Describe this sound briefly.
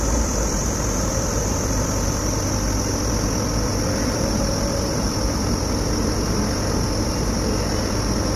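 Liebherr LTM 1800 mobile crane's diesel engine running steadily at a low idle.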